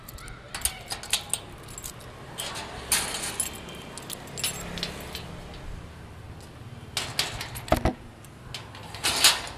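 Irregular clicking, clinking and rattling of small hard objects being handled, over a steady low background hum, with a sharp knock about seven and a half seconds in.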